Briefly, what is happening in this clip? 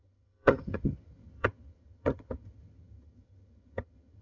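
Sharp clicks and light knocks of small metal and plastic parts on a sewing machine being handled during disassembly.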